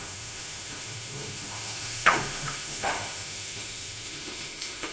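Butter melting and sizzling faintly in a hot nonstick pan, a soft steady hiss, with a sharp click a little over two seconds in and a few lighter clicks after it.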